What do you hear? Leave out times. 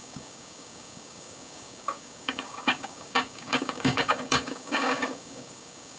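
K'NEX plastic rods and connectors being handled and snapped together on a tabletop: faint scattered clicks.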